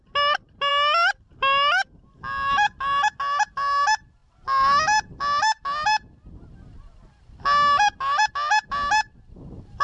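Goose honks in quick runs of two to five, each honk breaking sharply upward from a lower to a higher note, with short gaps between the runs. The calls are loud and close.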